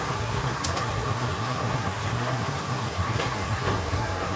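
Kitchen range hood fan running steadily, a low whirring rumble with a faint whine above it. A few light clicks of a plastic bottle cap being screwed on and handled near the start.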